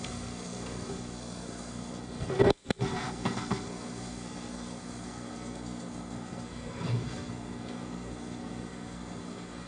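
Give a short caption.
A steady, low mechanical hum, with scattered short knocks and bumps coming irregularly.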